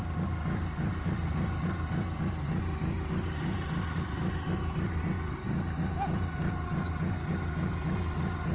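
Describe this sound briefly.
Quad bike (ATV) engine running steadily at low revs, a deep, evenly pulsing rumble.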